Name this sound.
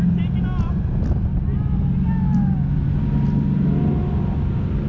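boat engine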